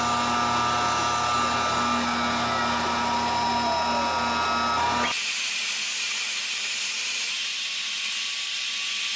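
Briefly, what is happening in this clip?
Metal-shop sounds in three parts: a TIG welding arc on stainless steel, a steady electrical hum with one tone pulsing on and off.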